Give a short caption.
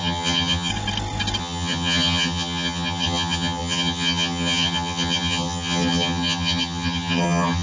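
Vacuum pump running with a steady hum and a fast crackling rattle, drawing air out of a phone-screen laminating mold through its hose.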